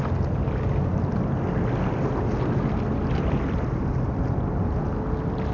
Asker, Norway, at the highway
Nesbru, Norway